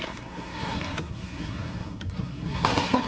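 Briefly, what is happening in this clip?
A hooked fish fought up to the side of a kayak: water splashing and sloshing against the hull, with the baitcasting reel being cranked and rough rustling close to the microphone.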